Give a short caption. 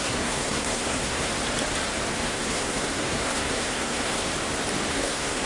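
Heavy rain falling steadily, a dense even hiss of drops pattering on surfaces, with no let-up.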